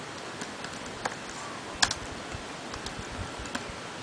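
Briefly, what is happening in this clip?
Typing on a MacBook Pro laptop keyboard: scattered, irregular key clicks.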